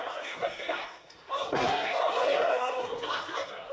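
A wrestler's body hitting the ring mat with one heavy thud a little before halfway, with the crowd shouting and chattering around it. The thud draws a loud, drawn-out falling 'ooh' from the spectators.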